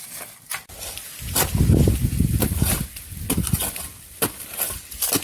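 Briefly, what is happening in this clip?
A long-handled digging tool chopping and scraping into dry, hard earth: irregular sharp strikes with crunching and crumbling soil between them.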